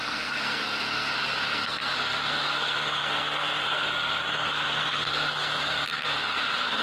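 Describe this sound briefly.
Aerobatic biplane's engine and propeller running under heavy wind rush, heard from the cockpit, the sound swelling and easing as the plane rolls and loops.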